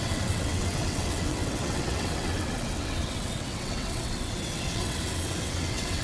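Double-stack intermodal well cars rolling past at close range: a loud, steady rumble of steel wheels on the rails, with a faint thin high wheel squeal over it.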